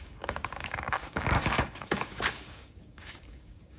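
A paperback picture book's page being turned by hand: a few quick paper rustles and soft knocks in the first two and a half seconds, the loudest about one and a half seconds in.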